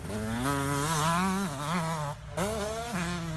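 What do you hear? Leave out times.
Motocross bike engine revving hard, its pitch climbing and dropping again and again as the bike accelerates and backs off.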